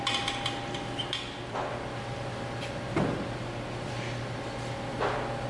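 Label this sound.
metal clinking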